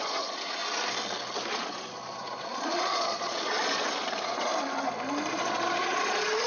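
Electric motor and gearbox of a scale RC crawler whining as it drives, the pitch rising and holding higher in the last few seconds. Water splashes and a few clicks of tyres on stones come through as it wades through a shallow rocky creek.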